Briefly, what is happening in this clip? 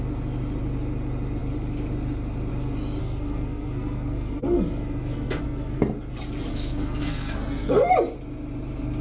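Portable water flosser's pump running with a steady hum on its standard setting while it jets water in the mouth, with a few short vocal sounds over it.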